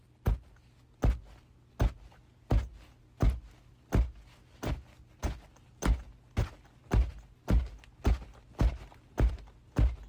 Sound effects > Human sounds and actions
footsteps indoor
walking inside thether room
floor, footsteps, rug, walking